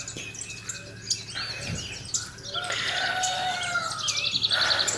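Several small birds singing and chirping in the open countryside, with a fast trill near the end.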